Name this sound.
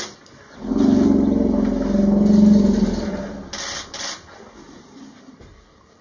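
elephant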